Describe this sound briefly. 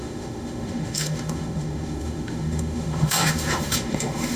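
Raw eggs being cracked one after another.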